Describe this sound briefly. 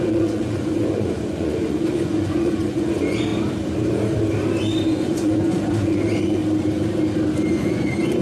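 A steady low hum of a running motor or engine.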